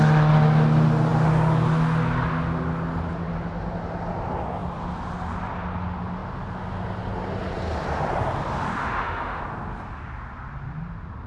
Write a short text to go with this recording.
These boys have been using the roads of Reading for practice during lockdown, often cruising around midnight and 5.30am. The racing went on for a couple of hours with other cars, vans, buses and trucks having to negotiate their way along the 'racetrack'. The exhausts on some cars exploding and back firing like fire crackers. Sony M10 with built-in mics.